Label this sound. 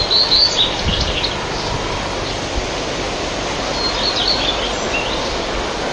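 bird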